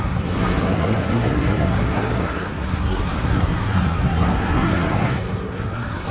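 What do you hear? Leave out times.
Racing kart's engine running hard under load, heard from onboard, with a few brief dips as the driver lifts off for corners before it pulls again.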